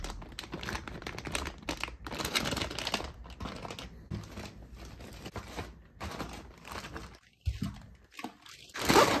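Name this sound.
plastic bag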